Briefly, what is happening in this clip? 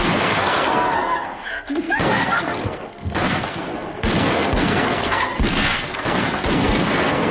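Heavy gunfire: many shots in quick succession, coming in dense volleys with echoing tails. A woman screams at times between the shots.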